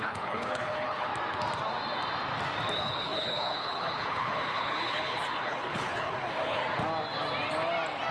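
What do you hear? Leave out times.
Volleyball being played in a gym: a steady din of many indistinct voices from players and onlookers, with sharp slaps of the ball on serves and passes and short high squeaks of sneakers on the court.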